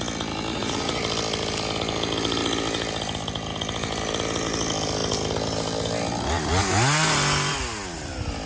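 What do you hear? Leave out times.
Husqvarna 460 Rancher two-stroke chainsaw running and cutting into a tree trunk. The engine note is steady.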